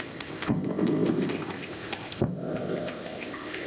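Crowd applauding: a dense patter of many hands clapping, with a few louder single claps standing out.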